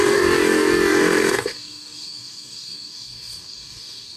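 A short loud blast of compressed air let out of the tank's hose fitting: a pitched hiss lasting about a second and a half that cuts off suddenly. After it, a steady high trill of crickets goes on.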